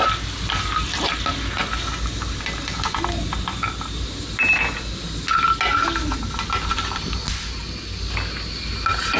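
Almonds frying crisp in hot ghee in a frying pan, sizzling faintly while a wooden spatula stirs and scoops them, with many sharp taps and scrapes of the spatula against the pan.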